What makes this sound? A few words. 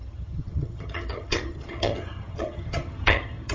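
bolts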